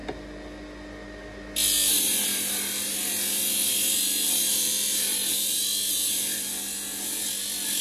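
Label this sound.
disc sander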